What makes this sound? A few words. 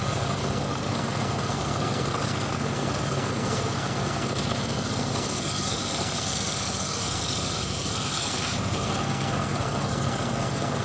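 circular saw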